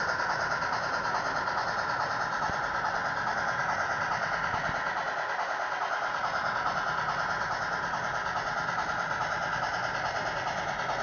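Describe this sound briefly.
HOn3 model train, a Blackstone C-19 steam locomotive pulling freight cars and a combine, running steadily along the layout: an even hiss with no clear beat.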